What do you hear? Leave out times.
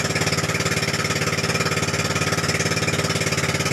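Engine of a motorized outrigger boat (bangka) running steadily under way, a constant drone.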